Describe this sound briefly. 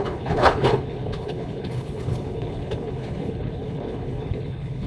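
Kitchen work over a steady mechanical hum.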